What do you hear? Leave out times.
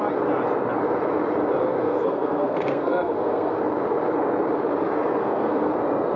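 Large gas blowtorch burning with a steady rushing flame, heating an aluminium housing for soldering.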